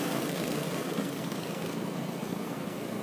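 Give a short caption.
Gas engine of a walk-behind snow blower running steadily while it clears snow.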